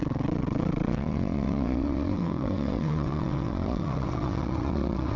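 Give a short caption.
2019 Suzuki RMZ450's single-cylinder four-stroke engine, fitted with a Yoshimura RS-12 full exhaust, being ridden on a dirt trail, its revs rising and falling with the throttle.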